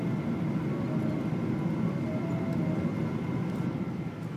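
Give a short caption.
Steady cabin noise inside a Boeing 777-200 airliner descending on approach: a constant rumble of engines and airflow, with a faint steady whine above it.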